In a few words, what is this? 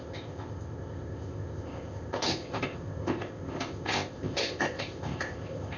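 overflow cover plate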